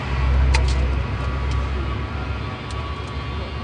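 Low rumble of a road vehicle passing close by, swelling about half a second in and then easing to a steady drone. A metal serving spoon clicks once or twice against a steel rice tray.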